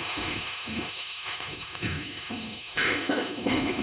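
Khipoli, onion and green chilli frying in mustard oil in a kadhai with a steady sizzle, while a steel ladle stirs and scrapes them against the pan. About three seconds in, the ladle strikes the pan twice with sharper, briefly ringing clinks.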